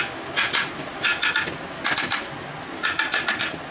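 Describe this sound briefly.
Steel hand hammer tapping on the cast timing-gear housing plate of a Daewoo bus diesel engine, in quick runs of three to seven light metallic knocks with short pauses between.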